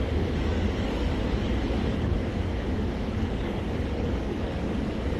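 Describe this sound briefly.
CSX freight train of autorack cars passing, a steady low rumble of wheels on rail.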